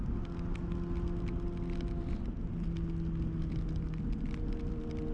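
Yamaha FZ6 Fazer's inline-four engine running at a steady pitch while riding in heavy rain, with the hiss of wet road and wind and many sharp raindrop ticks.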